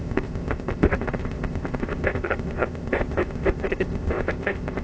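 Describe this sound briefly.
Steady low hum of a stopped patrol car's engine idling, heard from its dash camera.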